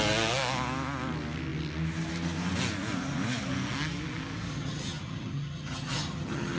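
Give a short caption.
Motocross dirt bikes racing past one after another, their engines revving up and down through the corner. The pitch rises and falls with throttle and gear changes, and the sound swells as each bike comes by, several times over.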